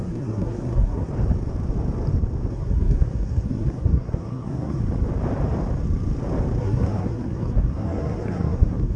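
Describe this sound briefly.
Suzuki DR350SE single-cylinder four-stroke trail bike engine running steadily under way on a dirt track, heard under heavy wind buffeting on the microphone.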